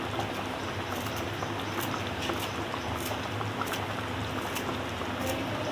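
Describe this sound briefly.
Pot of lima-bean curry simmering on a gas stove, a steady soft bubbling.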